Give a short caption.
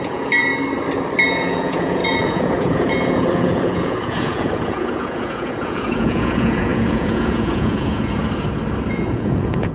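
A Union Pacific diesel locomotive sounds three horn blasts on approach.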